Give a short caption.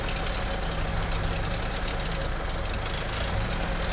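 Vauxhall Frontera 2.8 diesel engine running at low revs with a steady diesel clatter, the revs rising and falling slightly as the 4x4 crawls slowly over a mound with one wheel lifted.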